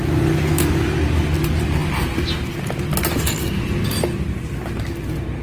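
Small metal strap hardware on a sling bag, a slider buckle and snap hooks, clicking and clinking in short light taps as the bag and strap are handled and set down, over a low steady background hum.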